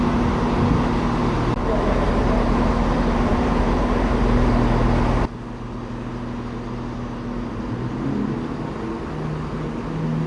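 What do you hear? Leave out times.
Diesel train engines running at a station platform.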